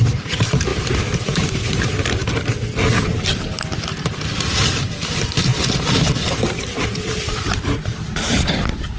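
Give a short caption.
Rabbits moving about, with irregular light taps, scrapes and rustles and a few louder knocks.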